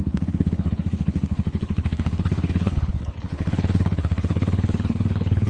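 Suzuki Thunder 250 motorcycle's single-cylinder engine running at low speed with a steady, even pulse. It eases off briefly a little past halfway, then picks up again.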